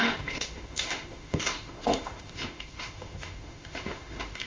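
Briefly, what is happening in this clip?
Raw carrot sticks bitten and chewed close to the microphone: scattered crisp crunches.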